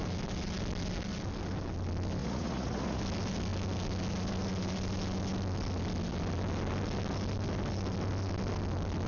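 Multirotor drone's electric motors and propellers buzzing steadily at close range, a low hum with a strong overtone, under wind rushing over the microphone.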